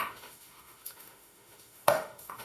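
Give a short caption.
Dishes and cookware being handled on a kitchen counter: about five sharp knocks and clinks with a brief ring.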